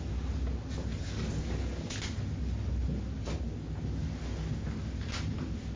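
Steady low hum of the room, with a few scattered clicks and knocks a second or two apart as people move about and handle things at the altar.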